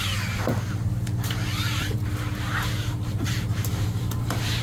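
Hands rubbing and pressing a solar panel down onto a minivan roof to bed it on adhesive tape, with a sharp tap about two-thirds of a second in and a fainter one near the end. A steady low hum runs underneath.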